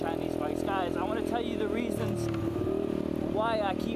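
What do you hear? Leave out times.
A Chinese dirt bike's single-cylinder engine running under way at a fairly steady pace.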